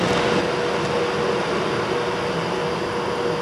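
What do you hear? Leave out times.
Class 390 Pendolino electric train in the station: a steady electrical hum over rail noise.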